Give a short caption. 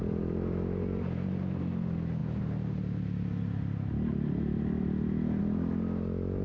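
Yamaha MT-15's single-cylinder four-stroke engine through an Akrapovic full-system exhaust, heard from on board while riding. The engine pitch climbs under acceleration and drops at each gear change, over and over through the corners, with wind rushing past.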